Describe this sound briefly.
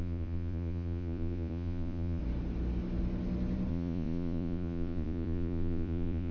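Cabin sound of a Karosa B931E city bus under way: its diesel engine running over a steady road rumble, the engine note rising and falling in pitch as the bus pulls and changes speed.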